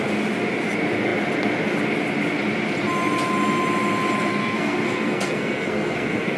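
Automatic car wash heard from inside the car: a steady hiss of water spraying against the windows over the hum of the wash machinery. A thin steady whine comes in for a few seconds midway.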